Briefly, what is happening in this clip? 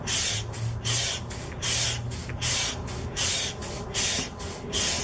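Double-action manual hand pump inflating a float tube's air bladder.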